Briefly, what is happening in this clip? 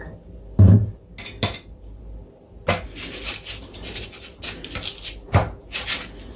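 Kitchen handling noises: parchment paper crinkling in a round metal baking tin and scattered knocks as oil is poured and patties are laid in and pressed down.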